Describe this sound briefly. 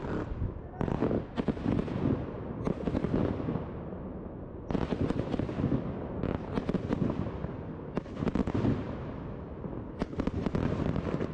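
Fireworks display.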